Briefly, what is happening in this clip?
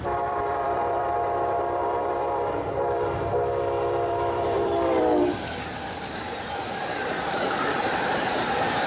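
Amtrak Northeast Regional passenger train approaching and passing.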